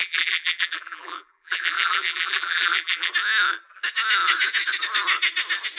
Lavours, France - printemps dans le Bugey
10/05/1998 vers 22H00 Marais de Lavours
Tascam DAP-1 Micro Télingua, Samplitude 5.1